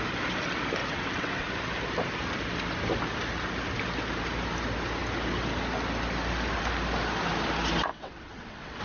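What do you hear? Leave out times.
Steady rain, with scattered crunches and knocks from goats chewing watermelon close by.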